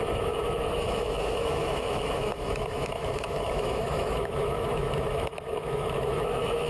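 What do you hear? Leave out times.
Steady rush of wind buffeting a bike-mounted camera's microphone at riding speed, mixed with tyre and road noise.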